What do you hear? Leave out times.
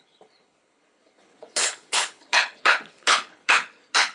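Blows driving wedges into a block of oak to cleave it: a few separate strikes.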